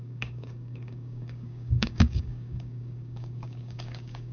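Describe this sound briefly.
Trading cards being handled in clear plastic sleeves and rigid top loaders: light plastic clicks and crinkles.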